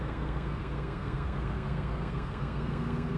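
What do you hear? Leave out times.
Car engines running as cars drive off, with a steady low engine drone throughout.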